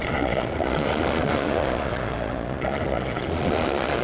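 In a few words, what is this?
waves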